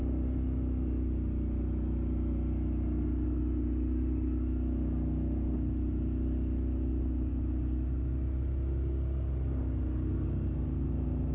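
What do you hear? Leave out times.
Motor vehicle engine running continuously under load.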